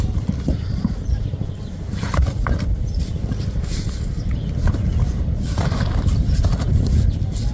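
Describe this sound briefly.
A hammer striking stone, sharp single blows.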